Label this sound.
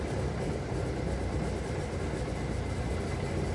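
aircraft engine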